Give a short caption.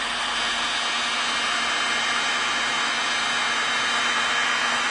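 Heat gun running steadily, its fan blowing hot air with a steady hum, to shrink heat-shrink tubing over crimped battery-cable lugs.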